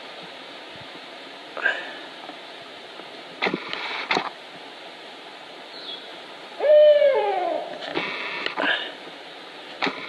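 An owl calling once about six and a half seconds in: a single falling hoot lasting about a second. A few short higher calls and several sharp clicks are scattered around it.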